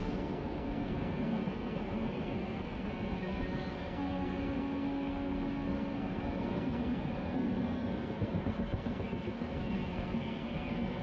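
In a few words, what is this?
train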